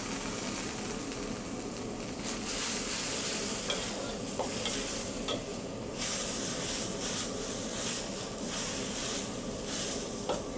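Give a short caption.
Pad thai rice noodles, chicken and egg sizzling in a hot wok just after stock has gone in, with a steady frying hiss. A metal ladle stirs and tosses them, scraping and clinking against the wok at irregular intervals.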